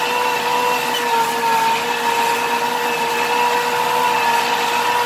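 Tractor engine running steadily at working speed, heard close from the tractor, while it pulls a cultivator through tilled soil; a steady drone with a slight dip in pitch about one and a half seconds in.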